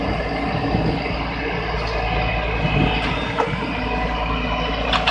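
JCB JS140 tracked excavator's diesel engine running steadily as it works the boom and a loaded bucket. There is a brief sharp sound about five seconds in.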